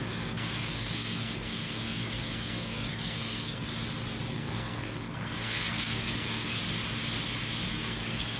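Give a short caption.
A cloth rag rubbing and wiping Danish oil into a sanded cherry wood slab.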